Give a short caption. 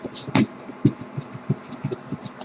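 Light handling clicks and taps on a hobby workbench as a small plastic paint bottle is picked up and moved.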